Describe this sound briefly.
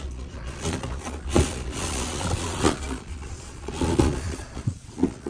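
Handling noises: soft rustling with a few scattered light taps and knocks.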